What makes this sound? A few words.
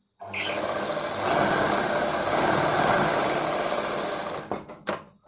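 sewing machine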